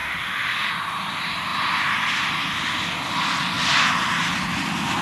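A steady engine drone with a low rumble that slowly grows louder, like an aircraft passing in the distance.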